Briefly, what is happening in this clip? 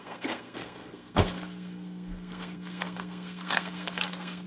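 Handling noise from packing a nylon hiking backpack: fabric rustling, with irregular clicks and knocks from buckles, zipper pulls and strap hardware.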